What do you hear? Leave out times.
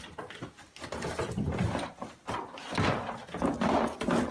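Capuchin monkeys handling a toy tool bench.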